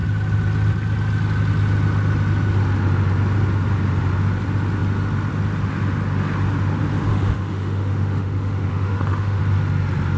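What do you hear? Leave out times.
2018 Honda Gold Wing's flat-six engine idling steadily through its stock exhaust.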